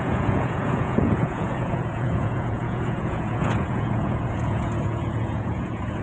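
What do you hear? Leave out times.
Engine and road noise of a large vehicle, heard from inside its cab while it drives.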